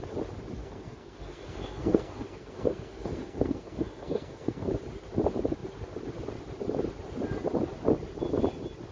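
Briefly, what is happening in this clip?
Wind buffeting the microphone on the open deck of a passenger ship under way, in irregular gusts.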